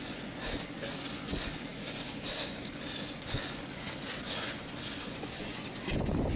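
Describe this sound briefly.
Handling noise on a body-worn camera: clothing rustling and rubbing against the microphone.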